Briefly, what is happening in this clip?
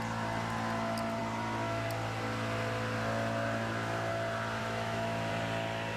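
A police patrol car, a Ford Police Interceptor sedan, running at low speed as it rolls slowly past close by, with a steady engine hum.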